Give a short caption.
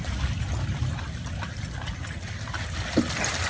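Several dogs running and splashing through shallow floodwater.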